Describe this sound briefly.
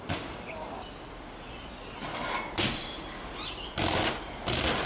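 A BMX bike knocking and clattering on hard ground.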